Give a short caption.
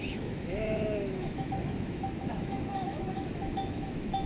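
Livestock on open pasture: a bell on a grazing animal tinkles on and off at one pitch over steady low background noise.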